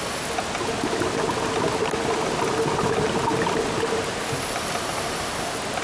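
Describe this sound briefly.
Scuba diver breathing underwater through a regulator: a short hiss on each inhale.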